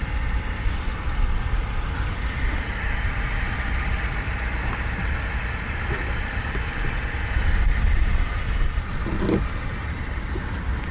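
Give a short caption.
Wind buffeting the microphone in open air: a steady, uneven low rumble.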